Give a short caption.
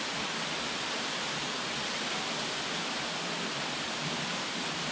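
Minoo Falls, a tall waterfall plunging into its pool, making a steady, unbroken rush of falling water.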